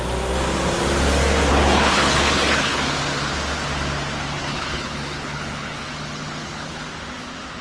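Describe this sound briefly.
Small van driving past close by.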